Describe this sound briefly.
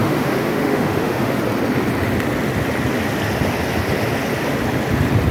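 Steady rush of water flowing over and down from an overflowing reservoir spillway.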